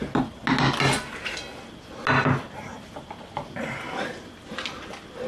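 Small cast iron skillet knocking and clinking against a ceramic plate as it is turned over, with one loud clank about two seconds in as the pan is set down. Softer rustling of parchment paper being peeled off follows.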